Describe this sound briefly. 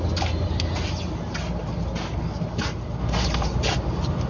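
Vinyl electrical tape crackling as it is peeled off the roll and wrapped around a forklift's wiring harness, in short irregular pulls, over a steady low hum.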